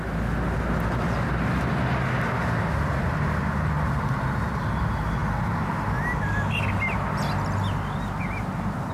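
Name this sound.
ambience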